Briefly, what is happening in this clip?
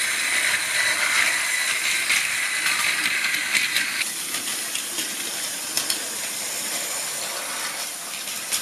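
Several battery-powered Plarail toy trains running on plastic track: a steady whir of small motors and a rattle of wheels on the track.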